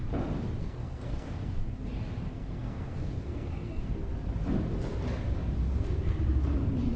Stadsbibliotheek, Mechelen, België - Stadsbibliotheek Mechelen
[Zoom H4n Pro] Sounds from the balcony in the main hall of the Mechelen public library